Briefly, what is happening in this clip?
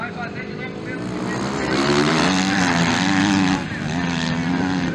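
Several motocross bike engines racing, their pitch repeatedly climbing and dropping as the riders accelerate and shift.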